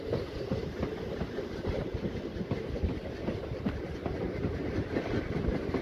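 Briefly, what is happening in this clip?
Passenger coaches of an express train running over the track, heard from aboard: a steady rumble of wheels on rails with light irregular knocks.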